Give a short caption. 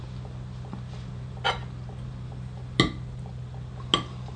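Eating sounds over a steady low hum: faint even ticking.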